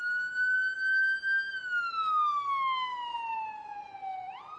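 Ambulance siren in a slow wail. The pitch sweeps up quickly, climbs slowly, then falls over about three seconds before sweeping up again near the end. It gets quieter over the last second or so as the vehicle moves off.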